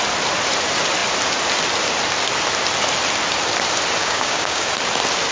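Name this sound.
rain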